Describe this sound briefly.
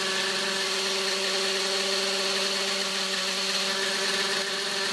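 Nitro glow engine of an Align T-Rex RC helicopter running steadily on the ground, its exhaust run through a homemade add-on silencer, so most of the tailpipe noise is gone and mainly the engine's own mechanical noise is left.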